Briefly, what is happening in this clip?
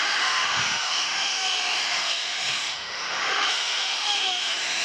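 Corded handheld power carving tool cutting into a large wooden pole, with the motor's pitch repeatedly sagging as it bites into the wood.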